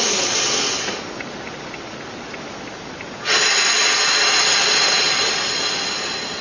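A woman taking slow, deep breaths. One long breath tails off in the first second, and after a pause another starts suddenly about three and a half seconds in and fades away over the next three seconds.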